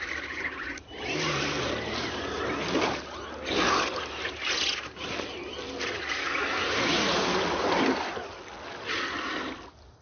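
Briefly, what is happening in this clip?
Muddy water splashing and churning as a radio-controlled 4x4 mud truck drives through it, in irregular surges.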